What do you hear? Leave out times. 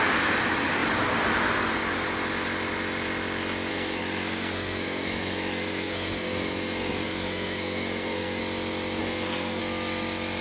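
Compressed-air spray gun hissing as it sprays finish.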